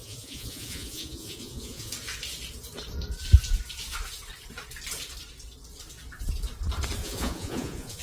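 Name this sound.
hose water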